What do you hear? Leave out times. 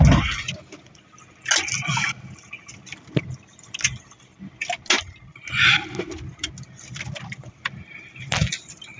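Scattered knocks, clicks and rattles of hands handling a squid jig, fishing line and a plastic catch basket aboard a small boat.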